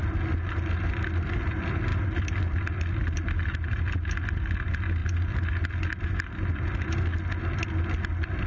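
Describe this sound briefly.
Steady low rumble of a moving bicycle's ride picked up by a seat-post-mounted GoPro Hero 2 in its housing: road vibration and air rushing past while riding along a paved road, with occasional faint clicks.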